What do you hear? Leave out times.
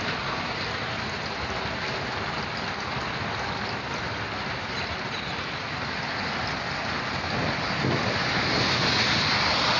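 Storm wind and heavy rain rushing, with gusts that swell and ease.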